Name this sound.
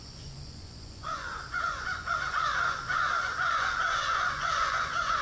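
animal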